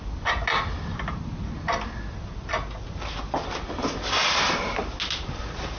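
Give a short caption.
Irregular metal clicks and knocks of F-clamps and a long bar clamp being positioned and tightened on a glue-up.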